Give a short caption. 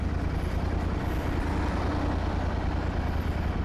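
Motorcycle engine running at low speed as the bike is ridden slowly and brought in to the kerb, a low, steady engine note heard close from the rider's own bike.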